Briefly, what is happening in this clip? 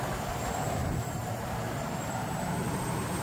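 Canal water taxi's engine running loud and steady while the boat is under way. A thin high whine wavers up and down above it.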